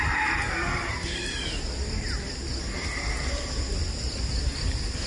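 Wind buffeting a phone microphone and rumble from a bicycle rolling along a concrete lane, with steady high insect buzzing from the roadside and a short animal-like call in the first second.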